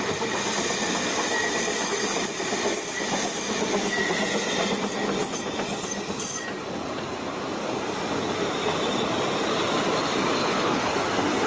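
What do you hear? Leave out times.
Narrow-gauge steam locomotive approaching with its exhaust beating.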